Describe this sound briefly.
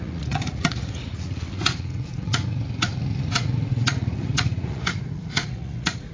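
A steady low engine-like rumble.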